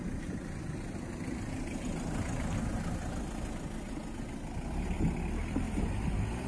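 Engine and tyres of a small panel van driving past close by, swelling to its loudest about two and a half seconds in and then fading, over a steady low street rumble.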